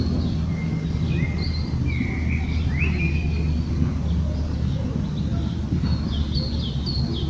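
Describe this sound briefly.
Small songbirds chirping repeatedly in short whistled notes, over a steady low background hum.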